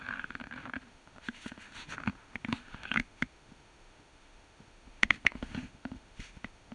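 Scratchy rubbing for about a second, then scattered clicks and knocks in two clusters: handling noise on the camera as it is carried.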